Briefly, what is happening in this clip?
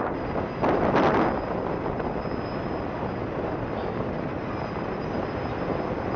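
Distant jet airliner, a Boeing 737's turbofan engines, running as it rolls along the runway: a steady noisy rumble.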